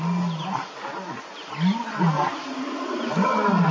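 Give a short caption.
Male lions roaring.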